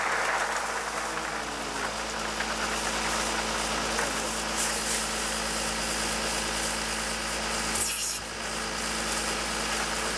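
Over-the-row harvesting machine running steadily, a dense mechanical noise over a constant low engine hum.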